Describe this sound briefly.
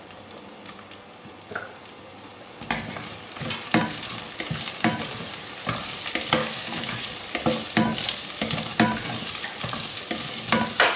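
Shallots, bay leaves, pandan and curry leaves frying in hot oil in a pressure-cooker pot: the tempering for a curry, sizzling steadily.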